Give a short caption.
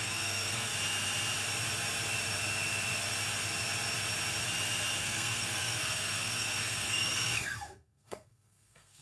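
Food processor motor running steadily with a high whine as it mixes butter, flour and baking powder into a dough.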